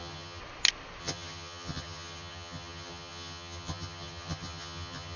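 Single keystrokes on a computer keyboard, about a dozen separate clicks with uneven pauses between them, as when pressing editing keys one at a time rather than typing steadily.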